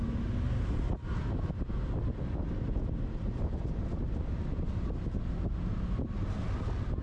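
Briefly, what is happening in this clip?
Wind buffeting the microphone over the steady hum of a running motor, as from riding in an open vehicle.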